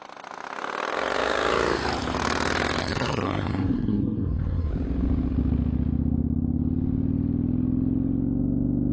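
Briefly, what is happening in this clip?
Motorcycle engine accelerating up through the gears.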